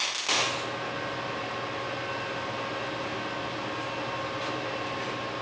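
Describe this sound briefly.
Steady machine hum.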